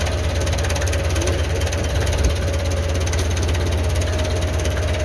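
Old forklift's engine idling steadily, a constant low hum with a fast, even clatter, and a faint steady whine over it.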